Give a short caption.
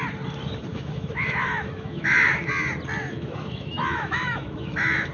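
A flock of house crows cawing.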